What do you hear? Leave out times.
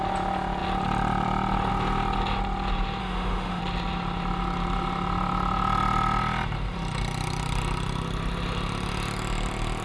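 Motorcycle engine running while riding, over a steady rushing noise.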